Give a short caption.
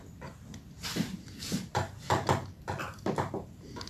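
Chalk writing on a blackboard: a quick, irregular run of short taps and scrapes as symbols are written.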